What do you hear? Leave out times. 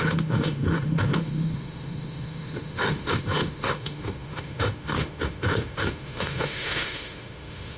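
North American beaver gnawing a tree trunk with its incisors: faint, irregular crunching clicks of teeth on wood, coming in quick runs with short pauses between.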